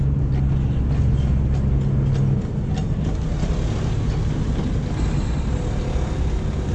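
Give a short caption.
Diesel engine of the Botchan Ressha replica locomotive running with a steady low hum.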